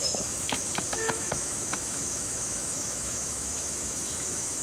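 Steady high-pitched drone of insects, with a few faint clicks and knocks in the first two seconds.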